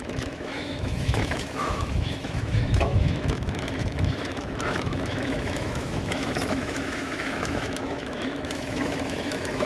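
Mountain bike ridden hard along a dirt trail while the rider pedals: tyres rolling over dirt and rock, with a constant clatter of chain and frame. Low rumbles of wind buffet the microphone at times.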